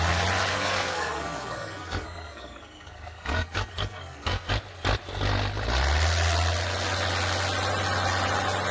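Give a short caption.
Ford 8210 tractor's six-cylinder diesel engine working under load as it pushes dirt with a front blade: it surges loud in long pushes and eases off between them, revving up and down. Clusters of sharp knocks come in the quieter stretches.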